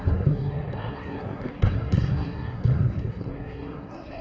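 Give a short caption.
Volleyball rally in a reverberant gymnasium.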